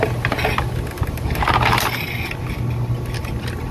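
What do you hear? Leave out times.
Plastic parts of a 2009 Toyota Corolla fuel pump module scraping and clicking against each other as the housing is slid onto its base by hand.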